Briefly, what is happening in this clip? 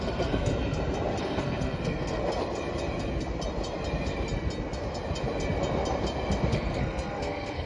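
Passenger train led by a Via Rail F40PH-2D diesel locomotive passing a level crossing.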